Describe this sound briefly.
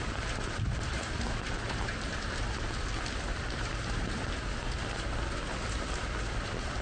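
Steady rain falling and pattering on paving.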